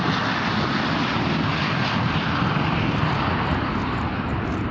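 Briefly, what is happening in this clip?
Boeing 737-800's twin CFM56-7B turbofan engines running at takeoff power as the airliner lifts off and climbs away.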